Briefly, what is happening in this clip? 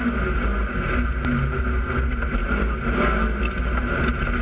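Polaris RZR side-by-side's engine running under way, revving up and easing off several times, over a heavy steady low rumble.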